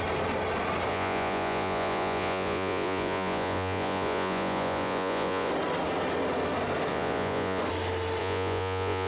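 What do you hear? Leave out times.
John Deere 325G compact track loader's diesel engine running steadily while it plows snow, with a steady whine over the engine hum.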